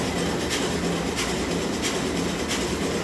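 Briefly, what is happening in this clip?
Sulzer 6RTA62 six-cylinder two-stroke marine diesel main engine running at full speed: a loud, steady mechanical din with a low hum and a regular sharp ticking throughout.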